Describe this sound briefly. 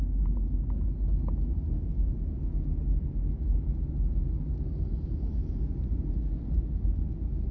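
Steady low rumble of engine and road noise heard inside the cabin of a moving Wuling Confero, with a few faint ticks.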